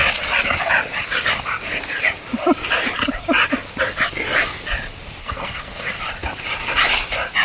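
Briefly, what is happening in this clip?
Two Keeshonds playing, panting and scuffling.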